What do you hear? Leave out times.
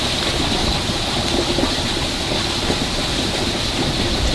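A steady rushing hiss of outdoor background noise, even in level throughout.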